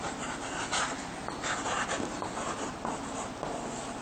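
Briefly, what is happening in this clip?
Chalk writing on a blackboard, faint: a string of light, irregular taps, about seven, with soft scratching between them as the strokes are made.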